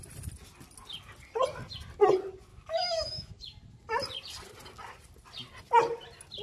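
Dogs, a Siberian husky and a small long-haired Chihuahua-type dog, giving a string of short whining yips and barks while they spar face to face.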